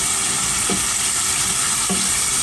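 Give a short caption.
Diced chicken and onion frying in oil in a stainless steel pan, a steady sizzle, stirred with a spatula. The chicken is at the stage of just turning white.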